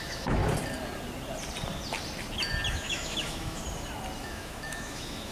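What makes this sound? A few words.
birds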